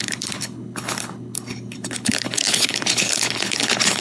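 Lego Unikitty blind-bag packet crinkling and crackling as it is handled and torn open, quick crackles that grow busier in the second half.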